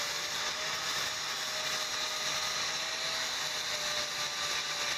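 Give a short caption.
Angle grinder with an abrasive disc running steadily, grinding a weld bead flush on thin steel tubing: a steady high whine over a hiss of grinding.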